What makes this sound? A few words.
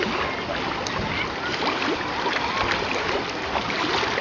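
waves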